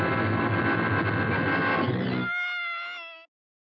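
Dramatic film background score: a dense, sustained orchestral chord cuts off about two and a half seconds in. A single wavering high held note follows and fades out about a second later.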